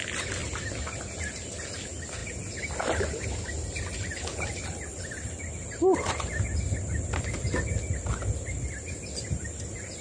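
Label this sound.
bird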